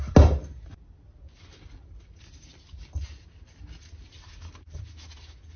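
A sharp knock just under half a second in, then faint soft tearing and crackling as gloved hands pull pomelo flesh apart into small pieces over a stainless steel bowl.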